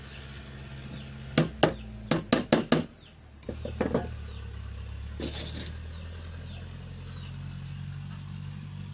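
Sharp metallic clinks of a steel hammer head knocking against its solid steel bar handle as it is worked into place: a quick run of about six clinks around one and a half seconds in, then a few lighter knocks. A steady low hum runs underneath.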